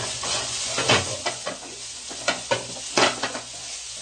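Wooden spatula scraping and knocking irregularly against a nonstick frying pan as fusilli pasta is stirred through pesto sauce, over a steady sizzle from the pan.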